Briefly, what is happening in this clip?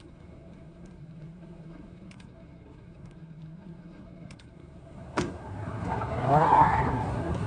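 Car running with a steady low hum.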